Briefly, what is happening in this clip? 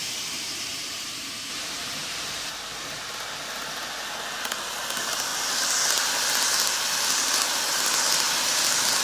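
N-gauge model train running on TOMIX superelevated track, its wheels and motor making a steady hissing rattle.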